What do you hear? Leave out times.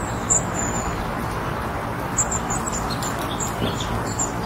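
Small woodland birds chirping and calling in short, high notes scattered throughout, over a steady faint hiss.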